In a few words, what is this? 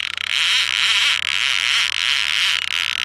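fishing reel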